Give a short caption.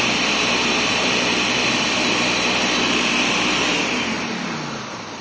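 Ninja Professional 1100-watt countertop blender running steadily as it purées carrot soup.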